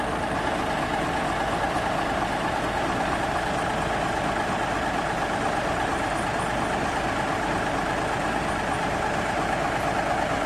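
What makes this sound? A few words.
diesel locomotive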